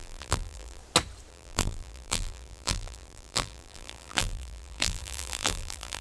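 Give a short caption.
Wood being chopped.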